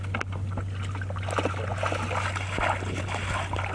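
Shallow muddy floodwater sloshing and splashing around wading feet and a bucket, with a few sharp knocks, over a steady low hum.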